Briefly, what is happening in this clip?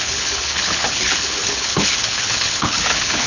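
A spoon stirring thick baked beans in a metal roasting pan, with irregular scrapes and knocks against the pan, over a steady sizzle of ground beef browning in a skillet.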